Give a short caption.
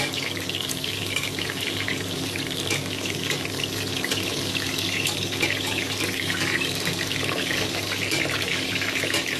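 Cubes of pork belly sizzling and crackling as they fry in oil in a stainless steel pot, turned with metal tongs.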